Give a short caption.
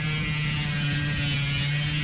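Angle grinder running steadily with its disc cutting into a metal roofing panel: a loud, steady whine over a harsh grinding hiss.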